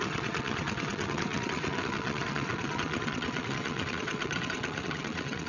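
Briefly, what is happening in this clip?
Several two-wheel walking tractors' single-cylinder diesel engines running together with a fast, steady chugging, hauling trailers of rice sacks along a dirt track.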